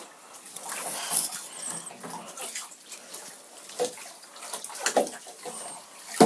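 Shallow bathtub water sloshing and splashing as a ferret swims through it, with a few sharper splashes, the loudest near the end.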